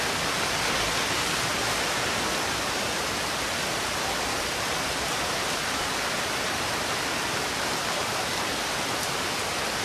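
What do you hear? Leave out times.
Steady rain falling on a wet road, an even hiss.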